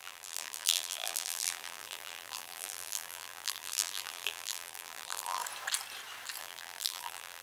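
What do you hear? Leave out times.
Close-up eating sounds.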